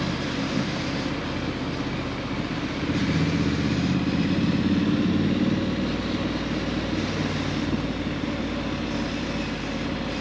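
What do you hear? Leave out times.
Triumph Street Scrambler 900's 900 cc parallel-twin engine running through a Vance & Hines exhaust, recorded on the moving bike at low town speed.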